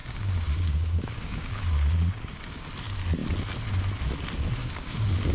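Wind buffeting the microphone of a camera on a moving mountain bike, in uneven low rumbling gusts, over the hiss of the tyres rolling on a dirt trail, with scattered clicks and rattles from the bike over bumps.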